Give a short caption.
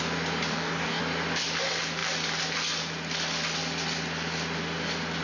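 TYM T474 tractor's diesel engine running steadily under load while the front-mounted Hardee Brush Tiger hydraulic rotary cutter chops brush and limbs, with repeated bursts of crackle and splintering wood on top of the steady engine drone.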